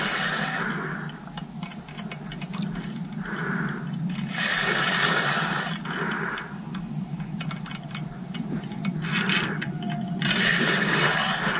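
Fishing reel cranked in short spells with pauses between them while a hooked trout is played on a bent rod, a faint rapid ticking over soft hiss.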